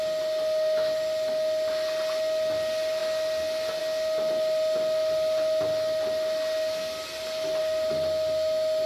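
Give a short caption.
Vacuum cleaner running with a steady high whine and rushing-air hiss as its hose nozzle sucks dust out of a battery case; the sound dips briefly a few times.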